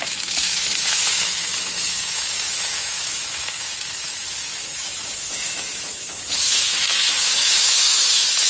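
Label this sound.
sizzling steak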